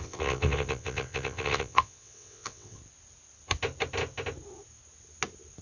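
Plastic push buttons on an RV wall thermostat clicking under a finger as the mode and set temperature are changed. A dense run of quick clicks fills the first two seconds, another comes about four seconds in, and single clicks fall between.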